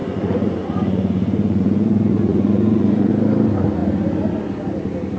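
A motor vehicle engine passing on the road: it grows louder about half a second in, is loudest in the middle, then fades toward the end.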